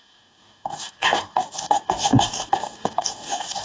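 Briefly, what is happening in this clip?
Small spoon stirring melted chocolate, scraping and tapping against the sides of a stainless steel bowl in quick irregular strokes.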